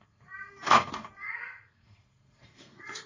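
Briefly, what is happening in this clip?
A high-pitched voice making several short calls.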